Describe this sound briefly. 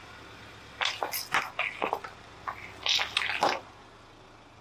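A car tyre rolling over and crushing objects on asphalt: a metal can crumpling, a row of balloons popping and a pile of small brittle shells crunching. The sounds come as four separate bursts of sharp cracks and pops.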